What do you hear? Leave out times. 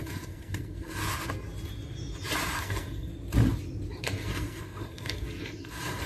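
Hands pressing and turning brinjal slices in a dry semolina-and-spice coating on a plate: soft, irregular gritty rustling and rubbing.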